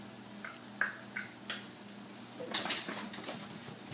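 House cat scampering after a thrown toy on a hardwood floor: a run of light, scattered taps, with a quick cluster of louder ones near the end of the third second.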